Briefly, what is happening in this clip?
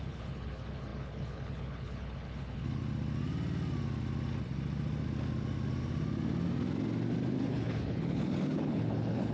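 Harley-Davidson motorcycle's V-twin engine running at low speed.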